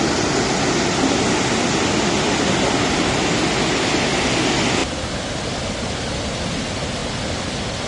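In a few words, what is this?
flood water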